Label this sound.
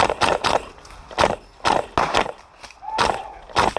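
airsoft rifle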